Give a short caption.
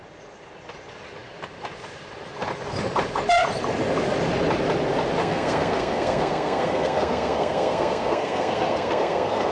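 Freight train approaching and passing close by. It grows louder as the locomotive nears.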